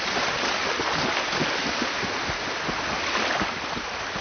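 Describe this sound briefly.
Small waves washing and lapping onto a shallow sandy shore, with splashing as a person wades out through the water.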